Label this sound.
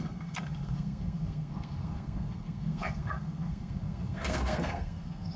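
fish splash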